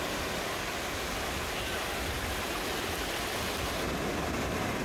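Ocean surf washing in over a shallow sandy beach, a steady rushing hiss that grows a little louder about four seconds in.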